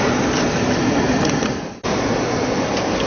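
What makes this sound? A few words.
hair dryer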